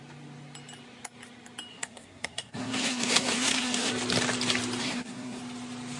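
A few light clicks, then from about two and a half seconds in, paper and plastic wrapping crinkling as it is pulled open by hand. This crinkling is the loudest part and dies down near the end. A steady low hum runs underneath.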